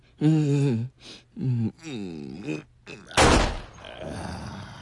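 A man moaning and groaning, exaggerated sounds of sexual climax: several drawn-out moans that fall in pitch, then a loud sudden burst of breath about three and a half seconds in and a long breathy exhale.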